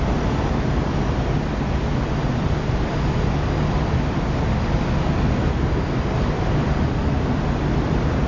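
Steady low rumble of a car ferry's engines with wind and sea noise on deck as the ship comes in to berth.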